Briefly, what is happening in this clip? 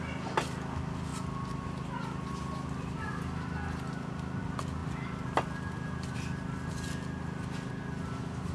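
Pot of soup at a rolling boil over a wood fire: a steady low bubbling, with a few sharp clicks and faint short chirps.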